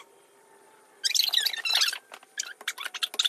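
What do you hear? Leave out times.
Squeaking of a wet plastic lid and nitrile-gloved hands as the lid is pressed down hard onto a water-filled plastic vessel.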